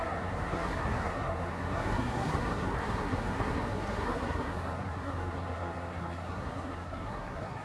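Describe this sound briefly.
Wind buffeting the microphone, a steady rushing noise with a low rumble and a few stronger gusts, over the faint sound of a steam-hauled passenger train running away into the distance.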